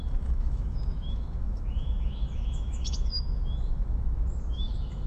09:46 Berlin, Königsheide, Teich
(remote microphone: AOM 5024HDR/ IQAudio/ RasPi Zero/ 4G modem)